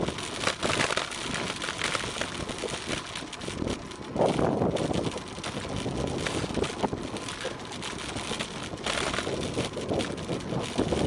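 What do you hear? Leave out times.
Wind rushing over the microphone of a camera on a moving bicycle, mixed with the rumble of passing motor traffic.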